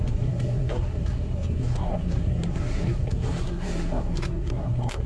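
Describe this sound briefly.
A vehicle engine idling steadily, a low even hum, with faint voices over it.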